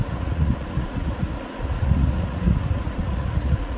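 A low, uneven rumble of moving air buffeting the microphone.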